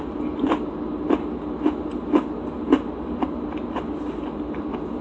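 Crisp crunches from chewing a cookies 'n' creme white chocolate bar with cookie bits, about one every half second, growing fainter and sparser after about three seconds. A steady low hum runs underneath.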